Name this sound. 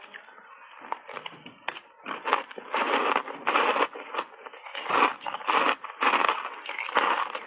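ice chewing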